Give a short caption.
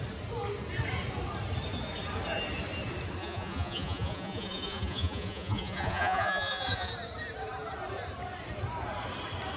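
Gym noise during an indoor volleyball match: sneakers squeak briefly on the hardwood court now and then, balls hit and bounce, and players and spectators call out, all echoing in the large hall.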